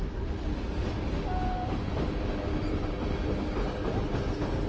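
Freight train of tank cars rolling across a steel girder railway bridge directly overhead, heard from beneath it: a loud, steady rumble of wheels and cars.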